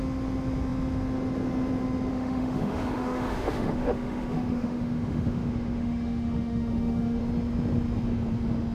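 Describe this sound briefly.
Honda CBR600RR's inline-four engine running at a steady cruise under wind noise.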